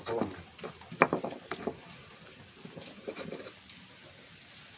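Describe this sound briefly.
Stone pestle pounding and grinding chillies, shallots and tomatoes in a volcanic stone mortar (cobek and ulekan): irregular stone-on-stone knocks and crushing.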